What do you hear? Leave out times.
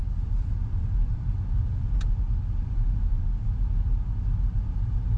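Steady low rumble of a car moving slowly, heard from inside the cabin.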